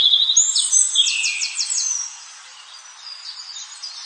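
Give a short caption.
Songbirds singing on a nature-sound recording.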